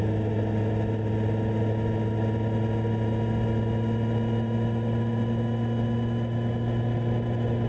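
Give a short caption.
Kawasaki Z1000SX's inline-four engine under way, running steadily at moderate revs.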